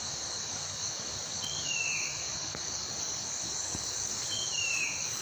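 Steady high-pitched chorus of insects. A short falling call sounds twice, about three seconds apart, and a single sharp click comes a little before the middle.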